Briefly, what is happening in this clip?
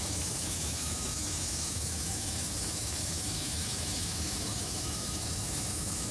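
Steady hissing noise.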